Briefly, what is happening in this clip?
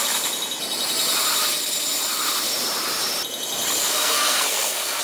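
Keikyū Line train passing over the level crossing: steady wheel-on-rail noise with squealing, which dips briefly several times. A level crossing warning bell rings throughout.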